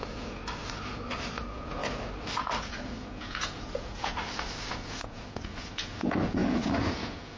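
A kitten's paws and claws skittering on a foam play mat and a cardboard scratcher: scattered light taps and scrapes, then a cluster of louder thumps and scratches about six seconds in as it pounces at the scratcher.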